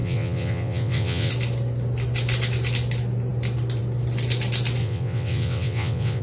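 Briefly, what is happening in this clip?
Hands fiddling with small slime-kit packaging.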